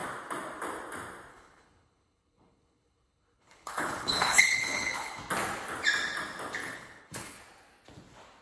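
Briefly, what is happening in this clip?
Table tennis rally: the ball clicking off the bats and bouncing on the table in quick succession.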